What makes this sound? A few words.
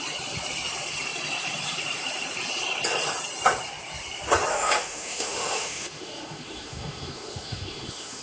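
sizzling pan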